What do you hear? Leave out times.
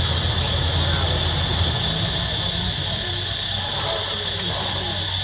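Steady high-pitched chorus of forest insects such as crickets or cicadas.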